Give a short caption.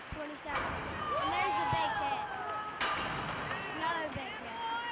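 Ice hockey game sound: sharp cracks of sticks and the puck, with knocks against the boards scattered throughout, over echoing shouts from players and spectators.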